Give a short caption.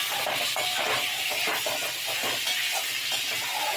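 Potato chunks sizzling in hot oil in a metal wok, stirred with a perforated metal spatula that scrapes and knocks against the pan.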